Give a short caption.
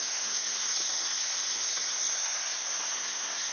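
Low-flow mountain waterfall.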